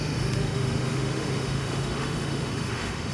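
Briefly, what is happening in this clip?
Steady low hum of a running engine.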